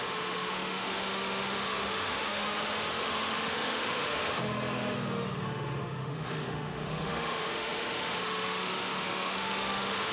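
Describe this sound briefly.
Street stock race car engine heard from inside the cockpit at racing speed.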